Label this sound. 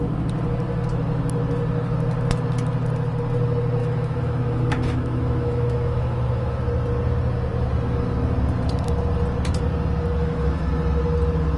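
machinery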